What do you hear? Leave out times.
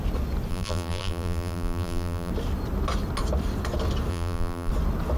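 Titanium spork clicking against the metal cooking pot as it stirs the beans: a handful of light, irregular clicks.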